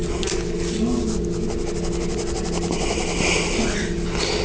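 Pencil shading on paper: light, repeated scratching strokes over a steady low hum.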